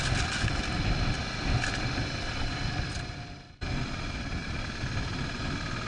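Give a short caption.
Single-cylinder 650 dual-sport motorcycle engine running steadily at cruising speed on a dirt track, heard from on board with wind noise on the microphone and scattered sharp ticks and rattles.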